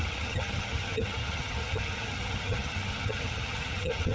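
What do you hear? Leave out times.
Soft computer mouse clicks, about ten at uneven intervals, over a steady low hiss.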